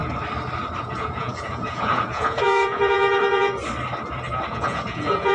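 Bus air horn sounding a long blast about three seconds in, then two shorter toots near the end, over the steady drone of the coach's engine heard from the cab.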